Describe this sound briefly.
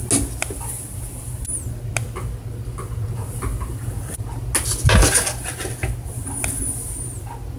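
Hands handling soft bread and a plastic bread mold on a wooden cutting board: light taps and clicks.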